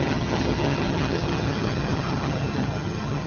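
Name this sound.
freight train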